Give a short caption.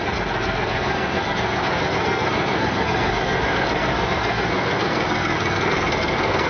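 A tank's engine running steadily, a dense rumble that cuts in suddenly.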